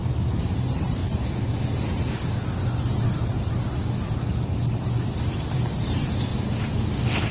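Insects singing, crickets among them: a steady high-pitched drone with a pulsed call repeating about once a second.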